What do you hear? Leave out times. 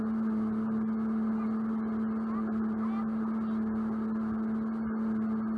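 Sea-Doo jet boat's engine running steadily under way, a constant droning hum, with water rushing along the hull beneath it.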